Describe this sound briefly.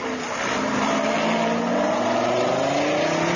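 A procession of supercars, among them a Lamborghini Gallardo and a Dodge Viper, accelerating hard away from a junction one after another. Their engines rev up with rising pitch, drop back at each gear change and climb again as each car pulls away.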